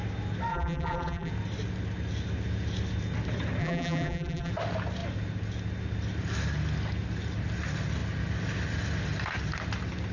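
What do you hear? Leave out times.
An engine idling steadily.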